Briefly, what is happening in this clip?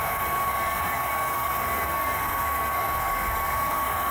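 Electric heat gun running steadily, its fan blowing hot air against a plastic kayak hull: an even rush of air with a steady high hum from the motor, unchanged throughout.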